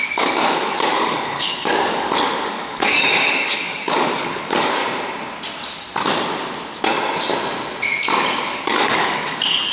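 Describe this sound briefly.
Tennis rally.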